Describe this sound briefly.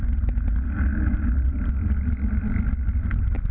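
Mountain bike riding downhill with a camera on the bike: a steady wind rumble buffeting the microphone and the tyres running over pavement and dirt.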